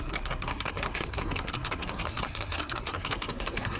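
Metal spoon stirred briskly in a small steel mug of liquid, clinking rapidly and evenly against its sides, over a steady low engine rumble.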